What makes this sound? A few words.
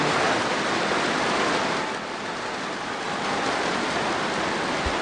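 crowd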